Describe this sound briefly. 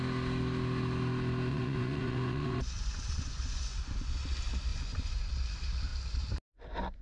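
Boat's outboard motor running under way at a steady speed, a constant hum with a clear pitch.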